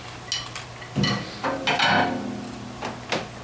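A few light clicks and knocks at a drum kit, sticks and hardware being handled, with one louder knock about two seconds in that rings briefly, over a faint steady low hum.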